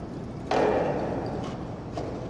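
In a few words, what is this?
knocking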